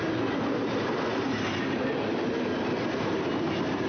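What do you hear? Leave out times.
Norfolk Southern freight train passing close by.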